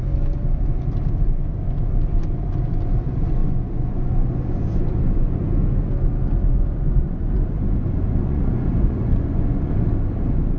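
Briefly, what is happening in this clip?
1996 Ford F-150 pickup being driven slowly, heard from inside the cab: steady engine and tyre noise.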